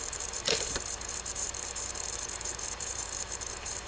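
A single sharp knock just under a second in, followed by a fainter tap, over a steady background hiss.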